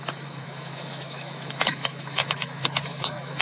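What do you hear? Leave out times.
Wood fire crackling: irregular sharp pops and snaps from burning sticks, a dozen or more.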